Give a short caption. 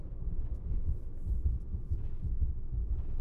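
Road and tyre noise inside the cab of a Winnebago eRV2 all-electric RV, built on a Ford E-Transit, while it drives along: an uneven low rumble with faint scattered knocks. With no engine running, the road noise is the main sound in the cabin.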